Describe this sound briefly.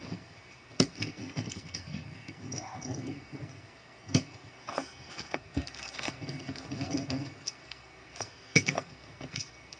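Handling noises from a small die-cast toy refuse truck being turned over in the hands and set down on a desk: irregular sharp clicks and taps over a soft rustle.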